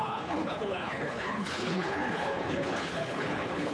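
Spectators' voices calling out and talking over one another, echoing in an indoor ice rink, with one sharp knock about one and a half seconds in.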